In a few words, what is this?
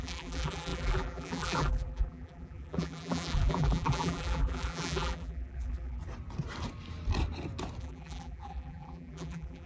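wind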